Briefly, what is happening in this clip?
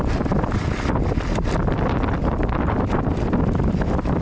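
Heavy wind buffeting an action camera's microphone as a mountain bike is ridden over a rough stony track, with frequent small knocks and rattles from the bike.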